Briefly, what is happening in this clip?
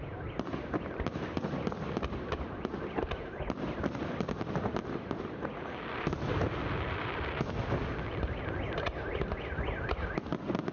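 Fireworks display.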